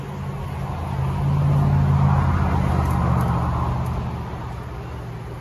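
A motor vehicle passing by, growing louder to a peak about two seconds in and then fading away, over a steady low hum.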